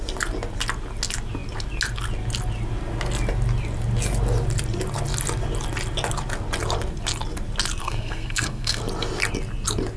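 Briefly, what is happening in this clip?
Close-miked chewing and biting of a person eating fried hilsa fish and khichuri by hand, with many sharp mouth clicks and occasional crunches.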